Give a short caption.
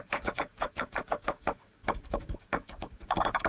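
Kitchen knife chopping garlic cloves on a wooden cutting board.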